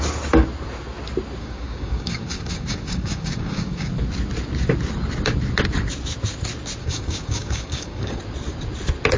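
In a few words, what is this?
metal parts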